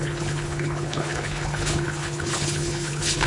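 Chili sauce mixture in olive oil sizzling faintly in a pot on the stove, with scattered small crackles, over a steady low hum.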